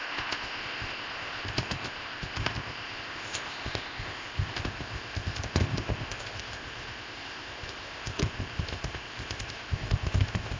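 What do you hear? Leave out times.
Computer keyboard typing in irregular spurts of faint clicks and soft low knocks, over a steady hiss of room tone.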